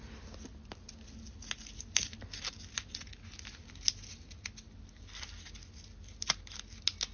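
Irregular light clicks, crinkles and rustles of handling close to a phone's microphone, over a faint steady low hum.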